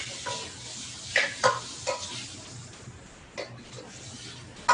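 A metal spoon knocking and scraping against a stainless steel sauté pan as chicken pieces are stirred into a spice and tomato base: a series of irregular, short ringing clanks, the sharpest at the very start.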